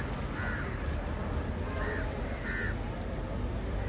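Crows cawing, several short caws a second or so apart, over a steady low background rumble.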